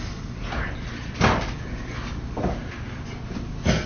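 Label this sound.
exercise thuds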